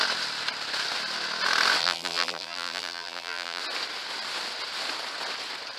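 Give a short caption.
Off-road vehicle engine running as it is ridden along a rough gravel track.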